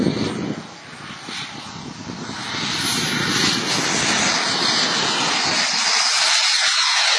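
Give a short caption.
Jet aircraft flying past overhead: loud, steady jet engine noise with a shifting, phasing hiss as it moves.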